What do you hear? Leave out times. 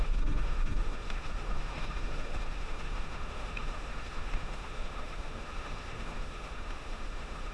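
River water rushing over rocks, heard close up at the water's edge: a steady, even rushing.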